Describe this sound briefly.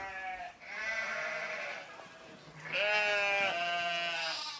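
Goats bleating, about five long calls one after another.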